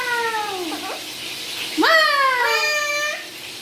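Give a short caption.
Alexandrine parakeet calling repeatedly.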